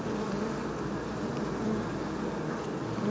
Beehives at Byeonsan
Man-made beehives at ground level within Byeonsan National Park